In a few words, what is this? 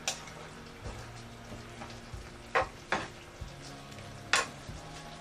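frying pan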